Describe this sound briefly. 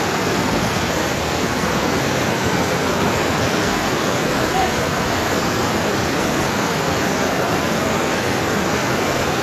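Steady rush of a waterfall and creek water running over rocks: an even, unbroken hiss with no change in level.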